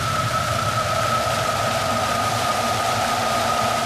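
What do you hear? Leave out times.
Steady hissing noise with a held high tone.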